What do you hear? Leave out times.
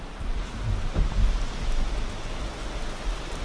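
Heavy rain falling steadily, a heavier band of hurricane rain, with an uneven low rumble underneath.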